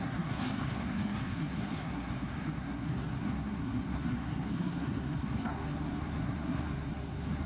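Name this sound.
diesel engine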